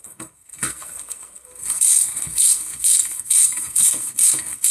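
Socket ratchet wrench clicking as bolts on a new brake disc are tightened, in even strokes about two a second that start about two seconds in.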